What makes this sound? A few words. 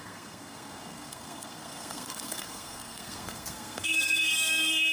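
car horn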